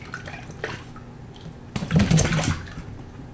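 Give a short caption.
Corgi puppy playing in its water bowl: scattered splashes and knocks of water and bowl.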